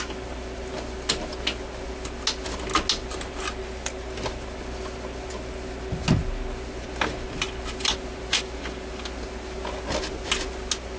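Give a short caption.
Irregular small metallic clicks and taps of pliers and a spring clip against the record changer's metal linkage as the clip is worked onto it.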